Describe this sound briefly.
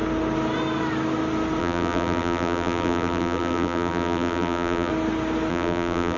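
Steady machinery hum with a constant pitched drone over a rushing noise.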